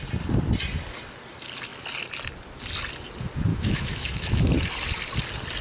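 Water poured from a plastic bucket, splashing and trickling onto dry soil and a freshly planted prickly pear pad, starting about halfway through.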